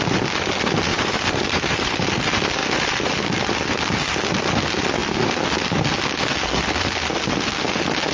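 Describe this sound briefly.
Firecrackers going off in a dense, unbroken crackle of countless small pops.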